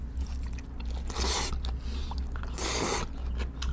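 A person slurping and chewing cold Korean naengmyeon noodles from chopsticks, with two loud slurps about a second and a half apart.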